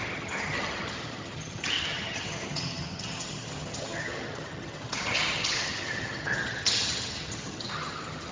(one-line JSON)
{"title": "Hotel Abandonado, Portugal - Water dripping in hotel abandonado", "date": "2019-04-23 15:21:00", "description": "In a cement room in the basement of the abandoned 'Hotel Monte Palace', water dripping from the ceiling into the puddle on the floor. You can also hear vehicles on the road outside and the distant voices of other people exploring.\nZoom H2n XY mics.", "latitude": "37.84", "longitude": "-25.79", "altitude": "562", "timezone": "GMT+1"}